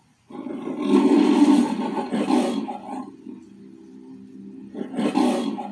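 The MGM logo's lion roar played through a TV: a long roar starting about half a second in, then a second, shorter roar near the end. A low steady tone carries on underneath between them.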